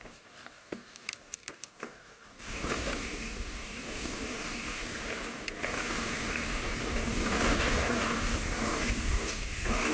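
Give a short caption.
Mountain bike riding a dirt track, heard from a handlebar-mounted camera.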